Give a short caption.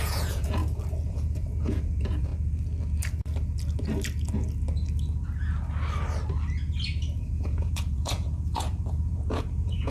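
Close-mic chewing of fried shrimp and rice, with many crisp crunches and wet mouth clicks.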